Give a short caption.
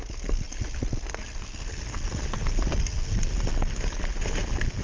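Mountain bike riding fast over a rough, stony trail: tyres crunching on gravel and rocks while the chain and frame rattle with frequent sharp knocks. Wind buffets the camera's microphone with a steady low rumble.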